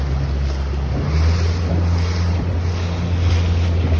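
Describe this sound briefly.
Outboard motor of an inflatable chase boat running steadily.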